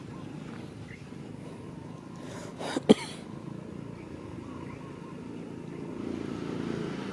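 A motorbike engine running on the road, growing louder over the last two seconds as it approaches. A single short, sharp sound cuts in loudly about two and a half seconds in.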